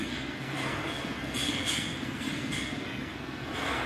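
Loaded Smith machine bar running up and down its guide rails during incline bench press reps: a steady rumble with light metallic clinks.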